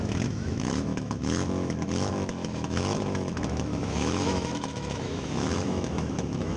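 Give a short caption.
Many motorcycle engines idling and revving up and down around a stopped group of bikes.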